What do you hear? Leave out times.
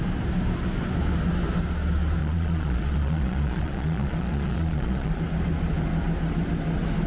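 Engine running steadily close by, a low, even drone that does not rise or fall.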